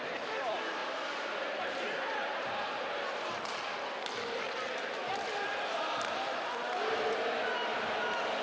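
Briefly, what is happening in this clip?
Ice hockey in play: a crowd's voices throughout, with repeated sharp clacks of sticks and puck and thuds against the boards.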